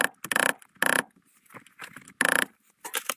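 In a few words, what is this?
metal clacks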